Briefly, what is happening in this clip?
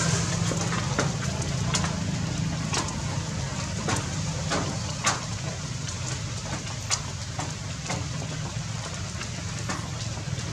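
Outdoor ambience.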